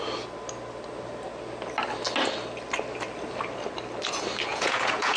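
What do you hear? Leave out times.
Close-miked chewing of raw salmon slices.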